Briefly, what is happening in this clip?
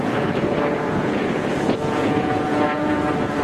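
Extra 300 aerobatic plane's six-cylinder engine and propeller heard from the ground.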